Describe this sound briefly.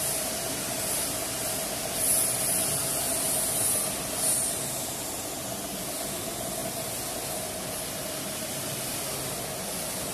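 AST30 automatic stretch-wrapping machine running, its turntable rotating a load while the powered pre-stretch carriage feeds stretch film.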